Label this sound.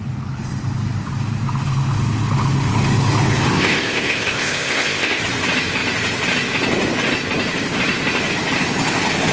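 passenger train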